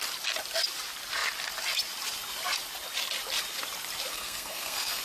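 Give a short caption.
Shallow stream trickling steadily over stones.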